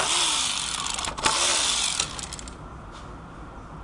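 Power ratchet with a 10 mm socket spinning the water pump pulley bolts loose on a 2006 Pontiac G6's 3.5 V6. It makes two short runs of about a second each, the motor rising and falling in pitch each time, and there is a light click near the end.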